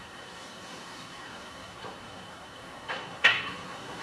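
Metal clicks and knocks from a wood lathe's tailstock and its locking handle being worked during adjustment: one click at the start, a quiet spell, then three knocks close together near the end, the second one loudest.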